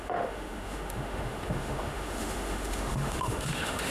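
Whisky pouring fast from a porcelain flagon into a glass, a steady splashing stream, after a single light knock near the start.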